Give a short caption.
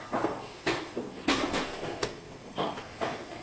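Wooden chess pieces clacked down on the board and chess clock buttons slapped in a fast blitz game. The result is a string of sharp knocks and clicks at uneven spacing.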